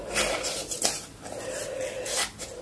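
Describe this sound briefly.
Several faint, irregular snips of small craft scissors cutting through vellum paper.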